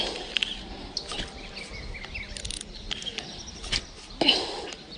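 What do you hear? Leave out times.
Small birds chirping intermittently in short calls, with scattered faint clicks.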